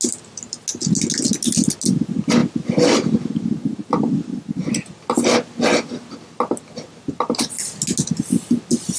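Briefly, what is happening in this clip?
Typing on a computer keyboard mixed with mouse clicks: irregular runs of soft keystroke clicks with short pauses between.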